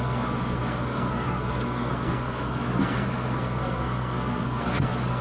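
Steady low electrical or mechanical hum with no speech, and a single soft knock about four and a half seconds in.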